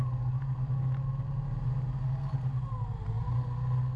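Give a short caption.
ATV engine running continuously while riding a rough trail, its pitch rising and falling with the throttle.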